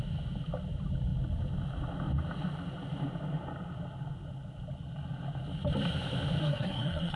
A bolt in a breakwater, Southwold, Suffolk, UK - Bolt
Recorded with a cheap piezo contact mic held against a bolt in a long wooden breakwater.
MixPre 3 with a chinese contact mic costing £2.00